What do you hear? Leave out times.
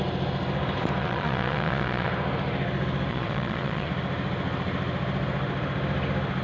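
Vehicle engine idling steadily, freshly started after electrical work on its lights and horn.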